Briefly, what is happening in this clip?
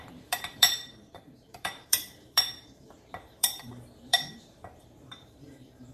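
Metal spoon clinking and scraping against glass mixing bowls while stirring flour and salt together and scooping chicken pieces from their marinade.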